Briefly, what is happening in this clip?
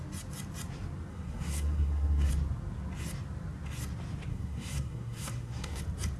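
A thin paintbrush tapping and scraping against the palette and canvas while working paint, heard close up as a string of faint, irregular crisp ticks and scratches.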